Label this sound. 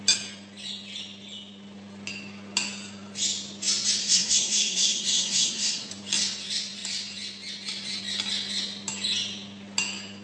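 spoon and bowl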